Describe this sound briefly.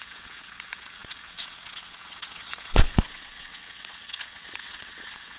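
A block of ice melting in water, heard through contact microphones frozen inside it: sparse crackling and ticking.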